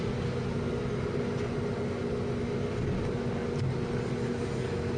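Steady low hum with a faint hiss: the background of a quiet room, with no distinct events.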